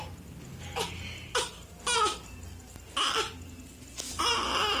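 Newborn baby crying: a string of short wails, then a longer, stronger cry near the end.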